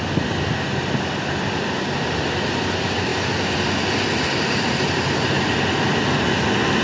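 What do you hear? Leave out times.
KiHa 183 diesel multiple unit passing close by.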